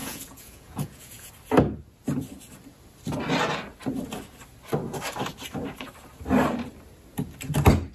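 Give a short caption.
Small hand stapler clacking shut again and again as it staples folded paper pennants onto a yarn string. Between the sharp clicks are the rustle and rub of paper being handled on a table.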